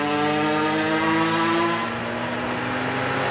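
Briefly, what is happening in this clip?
Several small two-stroke moped engines running hard as the mopeds come up the road and pass close by.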